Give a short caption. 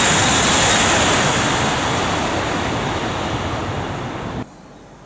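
E5-series Shinkansen coupled with an E6 passing through the station at high speed without stopping: a rising rush as it approaches.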